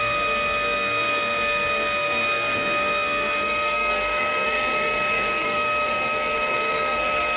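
Laptop cooling fan spinning very hard: a steady whir with a steady high-pitched whine running through it.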